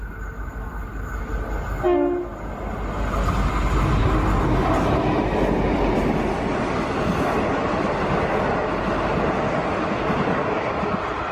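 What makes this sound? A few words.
passenger train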